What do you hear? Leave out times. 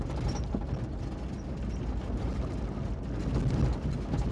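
A Kia 4x4 SUV creeping up a rocky gravel track, heard from inside the cabin: a steady engine and drivetrain hum under the crunch of tyres over loose stones, with scattered knocks and clicks as it jolts over rocks.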